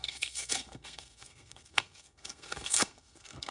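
Plastic blister packaging of a carded keychain being worked open by hand: irregular crinkles, snips and clicks of the plastic and card. A sharp click comes about two seconds in and a louder rustle about three seconds in.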